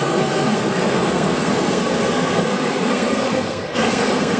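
Hot-air balloon propane burner firing in a long blast, breaking off briefly near the end and firing again straight away.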